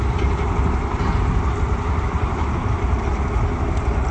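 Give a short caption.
Small fishing boat's engine running steadily.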